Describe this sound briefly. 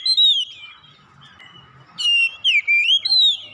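Oriental magpie-robin singing.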